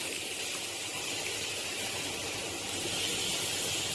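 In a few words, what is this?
ladle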